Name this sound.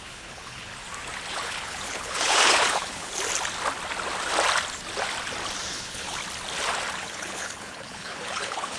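waves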